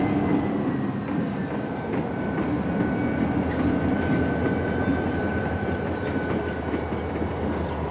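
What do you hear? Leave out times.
Reading & Northern diesel freight locomotives and cars rolling past at close range.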